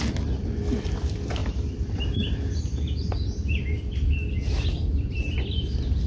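Small birds chirping in short rising and falling calls over a steady low rumble, with a single sharp click about two seconds in.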